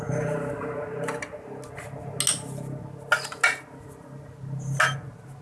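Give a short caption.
A metal wrench clinking and clicking on the bolt of a motorcycle's kick-starter pedal as the bolt is worked loose. The sharp knocks are scattered.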